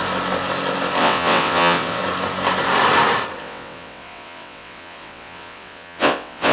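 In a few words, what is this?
lathe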